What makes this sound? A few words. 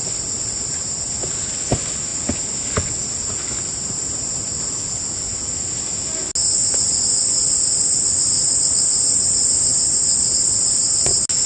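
insects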